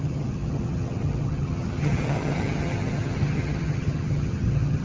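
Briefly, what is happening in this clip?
Waves washing onto a sandy beach, with wind rumbling on the microphone under the steady hiss of the surf.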